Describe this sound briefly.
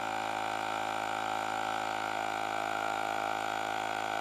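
Portable battery-powered tyre inflator's small electric compressor running with a steady drone. It is pumping up a motorcycle tyre toward a preset 25 psi, and the pressure is still climbing.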